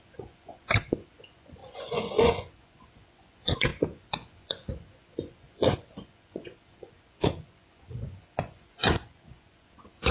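Mouth sounds of eating chewy cilok tapioca balls: about ten scattered, short wet lip smacks and clicks, with a brief breathy sound about two and a half seconds in.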